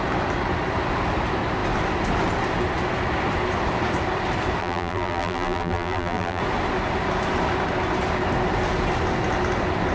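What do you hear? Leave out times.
Interior of a Scania L113CRL single-decker bus under way: the rear-mounted diesel engine drones steadily under road and body noise.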